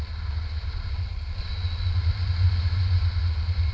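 Wind buffeting a handheld action camera's microphone during a tandem paraglider flight: a low, gusty rumble that grows louder about halfway through.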